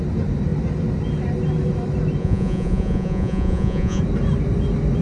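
Airbus A320's IAE V2500 turbofan engines idling while the jet stands on the runway, heard from inside the cabin as a steady drone with a faint constant hum.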